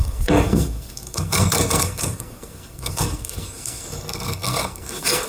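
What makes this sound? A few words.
hand tool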